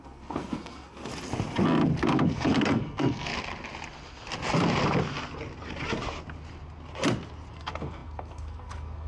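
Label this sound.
wood debris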